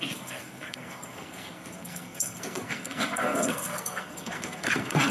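Small terriers vocalizing in play: short yips and whines, louder about three and a half seconds in and again near the end.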